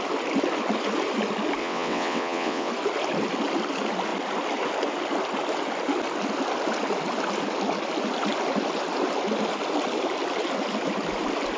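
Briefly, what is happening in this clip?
Shallow, rocky mountain creek rushing and gurgling over stones in a steady flow.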